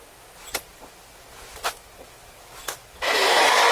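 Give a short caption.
Small glass spice dishes tapping and clinking as they are picked up, tipped into a glass mixing bowl and set back down on a wooden cutting board.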